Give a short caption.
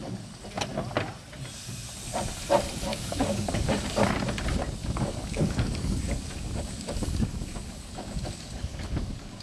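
Small narrow-gauge steam locomotive moving slowly, with a steady hiss of steam and scattered clanks and knocks from its running gear over a low rumble.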